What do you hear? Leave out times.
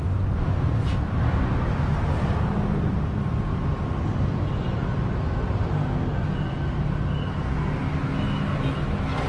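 Small 6.5 HP single-cylinder petrol engine running steadily, driving a disc-type grain grinding mill.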